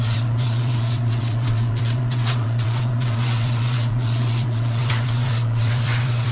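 Paintbrush bristles swishing wet paint onto a painted wall in quick back-and-forth strokes, about four a second, starting a moment in. A steady low hum runs underneath.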